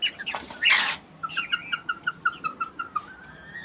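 Hungry young chickens peeping in quick repeated high notes, about five a second, ending in one longer rising call. A brief harsh noisy burst comes about a second in.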